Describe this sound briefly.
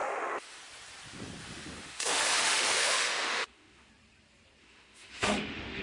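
Thunderstorm sounds cut together from several clips.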